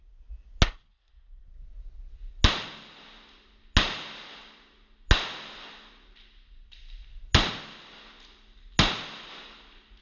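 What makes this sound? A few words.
pistol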